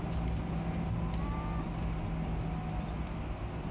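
Airbus A320 landing rollout heard inside the cabin: a steady low hum of the jet engines over a heavy rumble from the wheels on the runway, with scattered light clicks of cabin rattle, while the ground spoilers are retracted.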